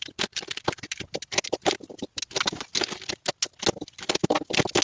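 A fast, irregular run of small plastic clicks and taps: loose 3x3 Rubik's cube pieces being picked up, set down on the mat and snapped together as the cube is reassembled.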